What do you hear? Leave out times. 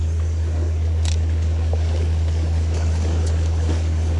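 Waves washing and breaking against the rocks of a jetty, over a steady low hum.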